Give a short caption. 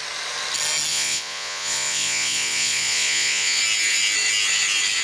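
Angle grinder with an abrasive disc grinding a steel kukri blade, a steady high hiss of disc on metal.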